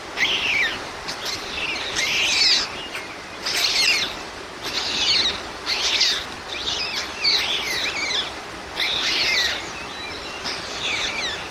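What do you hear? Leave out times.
Small songbirds singing and chirping around the nest.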